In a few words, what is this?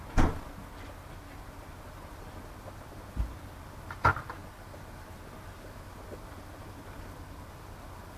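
kitchen knocks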